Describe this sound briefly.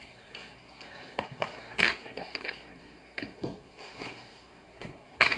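Handling noise from small toys on a wooden tabletop: scattered light clicks and knocks.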